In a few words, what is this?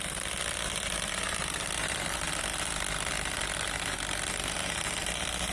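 motorcycle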